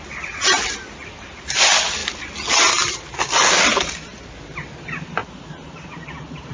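Footsteps rustling and crunching through dry leaves and undergrowth, four or five short bursts in the first half. Then small birds chirping faintly.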